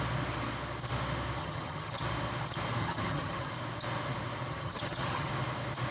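Computer mouse clicking: short, sharp clicks roughly every second, some in quick pairs or triplets, over a faint room hiss.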